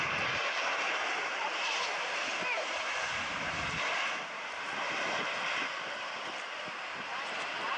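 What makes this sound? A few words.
jet airliner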